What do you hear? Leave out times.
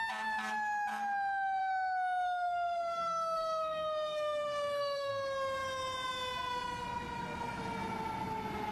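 Fire engine's mechanical siren, a Federal Q type, winding slowly down in pitch.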